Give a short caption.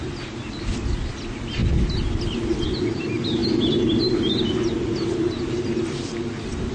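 Open-air ambience: small birds chirping in short clusters now and then, over a steady low hum and a few brief low rumbles.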